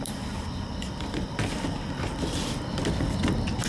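Medicine blister packs and foil packets being handled and moved on a table: a few sharp crinkles and clicks, one just after the start and a couple near the end, with faint rustling between them.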